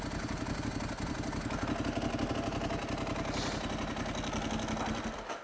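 Ducati 1098S V-twin with a full Termignoni exhaust idling with a steady, lumpy pulse, then shutting off about five and a half seconds in.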